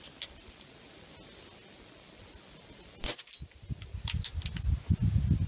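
Crosman E9A .22 CO2 pistol fired once about two and a half seconds in: a single sharp, loud crack. It is preceded by a faint click and followed by several sharp clicks and a low rumble.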